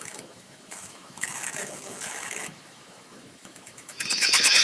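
Slow breaths through one nostril, a soft airy hiss of air through the nose: faint about a second in, then louder from about three and a half seconds in.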